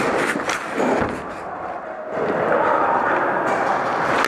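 Rough scuffing and rustling of a player on the move, with a couple of knocks about a second in. Near the end there is a loud, sharp double crack of airsoft guns firing.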